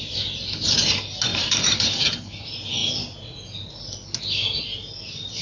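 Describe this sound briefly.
Small metal spoon stirring and scraping damp hand-feeding formula in a plastic bowl, with scattered light clicks of the spoon against the bowl. Birds chirp steadily in the background.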